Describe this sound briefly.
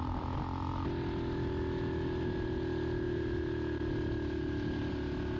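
Motorcycle engine of a sidecar tricycle running steadily under way. Its pitch changes in steps a few times.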